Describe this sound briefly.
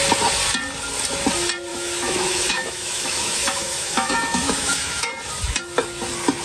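Chopped garlic sizzling in hot oil in an aluminium pot, with a metal utensil scraping and knocking against the pot as it is stirred.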